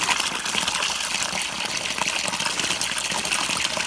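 Water gushing steadily from a PVC pipe spout and splashing into a shallow plastic trough.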